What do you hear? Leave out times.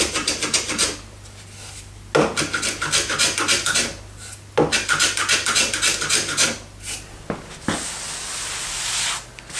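A hand tool scraped in quick strokes along a wooden edge, in three runs.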